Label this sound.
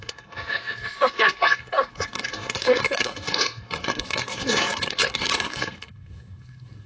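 snack bag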